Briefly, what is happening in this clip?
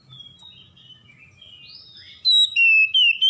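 Male Oriental magpie-robin singing.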